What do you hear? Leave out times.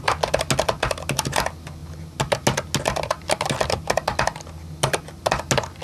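Typing on a mechanical gaming keyboard: rapid runs of keystrokes with brief pauses between them.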